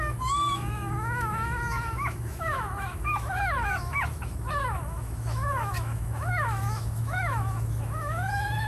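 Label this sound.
young animal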